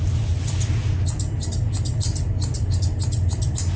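Blending (thinning) shears snipping quickly and repeatedly through a Westie's wiry leg coat, about four or five crisp clicks a second, over a steady low hum.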